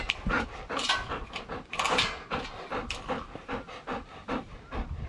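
Golden retriever panting close up, a quick run of rhythmic breaths.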